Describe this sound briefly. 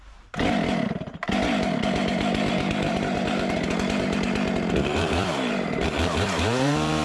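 Chainsaw cutting through a fallen log.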